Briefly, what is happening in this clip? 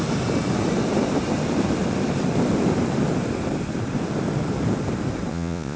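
Motorcycle on the move, heard from a helmet camera: a loud rush of wind buffeting over the microphone with the engine running underneath.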